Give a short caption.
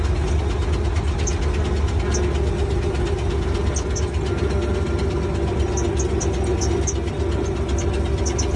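Tractor diesel engine running steadily under way, heard from inside the cab: a constant low hum with small sharp ticks now and then.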